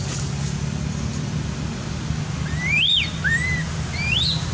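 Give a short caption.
Several short, high chirping calls that rise and fall in pitch.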